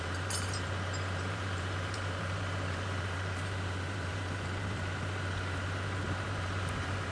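Grundodrill 5X horizontal directional drill rig's engine running steadily with a constant low hum, and a short metallic clink about half a second in.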